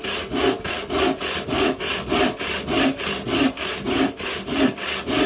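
Hand crosscut saw cutting through a wooden board in quick, even back-and-forth strokes, about two and a half full strokes a second. It runs smoothly, with no grabbing or catching: it goes right through.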